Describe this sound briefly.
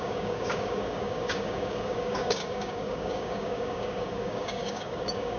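A few scattered sharp clinks of scrap silver pieces going into a red-hot crucible in a tilt kiln, over a steady hum.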